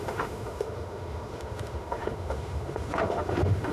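Dodge Dart trunk being opened: a few light clicks, then a cluster of knocks ending in a dull thump about three and a half seconds in as the latch releases, over a low outdoor background.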